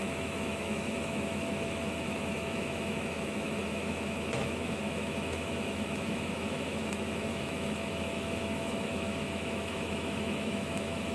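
TIG welding arc burning steadily: an even hiss with a constant hum tone through it, and one brief click about four seconds in.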